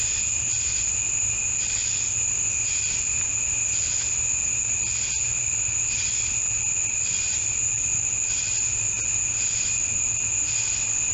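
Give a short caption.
Night chorus of crickets: a steady high trill.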